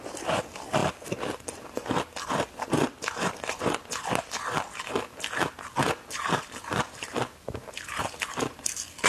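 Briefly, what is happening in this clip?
Close-miked biting and chewing of twisted white foam-ice sticks: a continuous run of crisp crunches and crackles as the frozen foam breaks up in the mouth.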